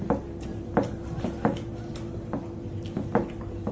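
Eating a rice meal by hand: wet, sticky clicks and squelches from fingers working rice and curry on a plate and from the mouth chewing, about a dozen at irregular intervals. A steady low hum runs underneath.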